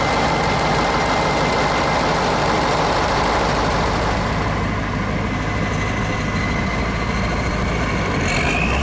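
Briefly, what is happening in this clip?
Kirovets K-700A tractor's YaMZ-238NB V8 diesel engine running steadily, with a steady high whine over the engine noise.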